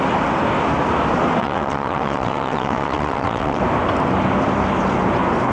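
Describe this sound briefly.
Steady hiss of road traffic in a residential street.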